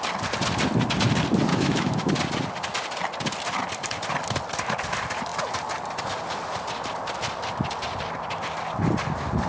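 A horse's hooves beating fast and evenly at a canter on wet, muddy ground and slush. Twice a lower rumble swells up for a second or two.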